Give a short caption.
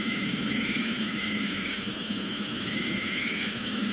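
Night insect chorus.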